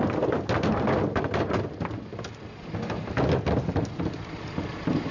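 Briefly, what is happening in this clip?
A bucketload of river rocks, each 7 to 22 pounds, dumped from a front loader into a pickup bed of sheet molded composite.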